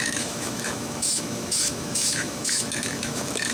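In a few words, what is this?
spray paint can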